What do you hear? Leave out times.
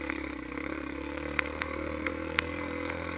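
ATV engine running hard as it is ridden along a rough trail, the pitch dropping and picking up again several times as the throttle is eased and opened or gears change. Sharp knocks and rattles from the machine going over bumps.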